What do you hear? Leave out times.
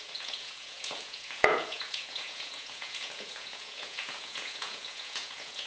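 Pieces of pork fat sizzling in a wok over a wood fire as they render down into lard.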